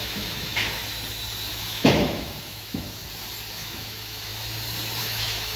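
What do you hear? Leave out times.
Steel trowel scraping mortar into the tie holes of a concrete wall: a few short, sharp scrapes.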